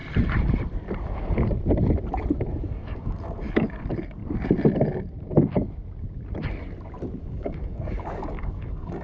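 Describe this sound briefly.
Wind buffeting the microphone over water splashing and knocking around a fishing kayak, with irregular swishes and short knocks.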